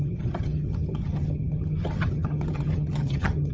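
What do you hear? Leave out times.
Paper rustling as drawing sheets are handled and turned.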